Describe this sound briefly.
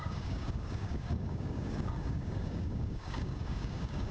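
Steady, heavy wind noise on the microphone of a camera aboard a sailboat under way.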